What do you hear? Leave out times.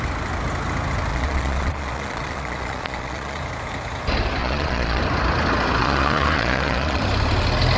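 City buses passing and pulling away on a street, their diesel engines and tyres running over general traffic noise.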